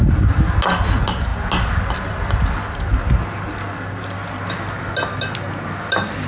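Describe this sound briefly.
Spoons clinking against ceramic bowls and dishes during a meal: a handful of separate sharp clinks.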